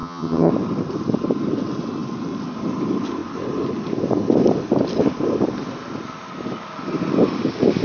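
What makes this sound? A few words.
wind noise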